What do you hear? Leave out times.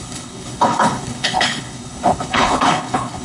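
Wooden spoon stirring and scraping in a metal pot of frying onions over a low sizzle.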